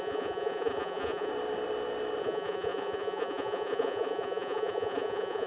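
Steady room tone: an even hum with a constant mid-pitched drone, a thin high tone and a light hiss, unchanging throughout.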